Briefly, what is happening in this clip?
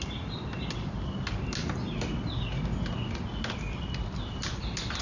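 Scattered light clicks and taps of fingers and vinyl transfer tape against a vending machine's front panel as pink vinyl lettering is worked into place, with faint bird chirps in the background.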